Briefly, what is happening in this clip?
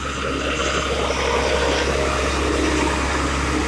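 Dynapac CA302 single smooth-drum roller's diesel engine running steadily as the roller drives past with its drum vibration switched off, on a final compaction pass. The engine note grows steadily louder as the machine comes close.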